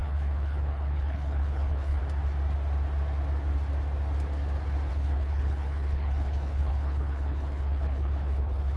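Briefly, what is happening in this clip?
Car driving, with a steady low engine and road rumble.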